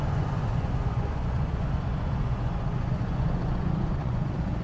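TVS Apache RR 310's single-cylinder engine running steadily at low speed as the motorcycle rolls slowly to a stop, a continuous low rumble with street traffic around it.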